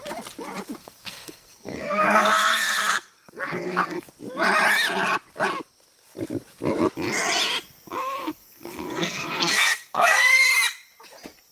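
Wild boar grunting and squealing in a run of loud calls, the highest-pitched squeal near the end.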